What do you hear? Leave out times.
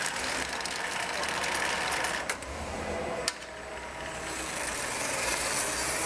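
Switch LP SW turntable stretch wrap machine running: the turntable drive hums while stretch film unwinds off the carriage onto the turning load.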